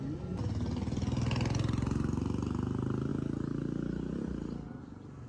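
A motorcycle engine passing close by. It swells to its loudest about two seconds in and fades away by about five seconds.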